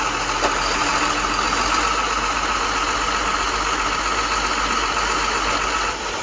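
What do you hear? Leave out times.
Engine sound module of an RC-converted Bruder Volvo A60H articulated dump truck playing a simulated diesel engine, mostly idling, with a few changes in engine note as the model drives.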